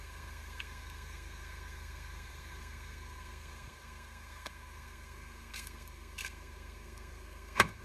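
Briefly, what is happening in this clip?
Handling sounds at the boot of a 2009 VW Passat CC.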